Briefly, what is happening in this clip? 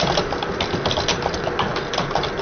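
Typing on a computer keyboard.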